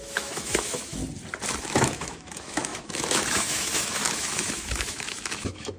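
Thin plastic grocery bags crinkling and rustling as they are handled, stopping shortly before the end.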